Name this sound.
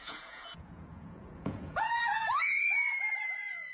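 scream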